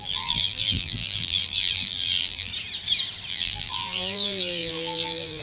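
Dense, continuous high-pitched chirping of many birds. A single drawn-out lower call, falling slightly in pitch, comes in about three and a half seconds in and lasts nearly two seconds.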